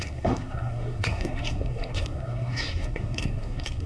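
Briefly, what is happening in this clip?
Close-up eating sounds of a man eating fish head and rice with his fingers: wet chewing and lip smacking with many short sharp mouth clicks, over a steady low hum.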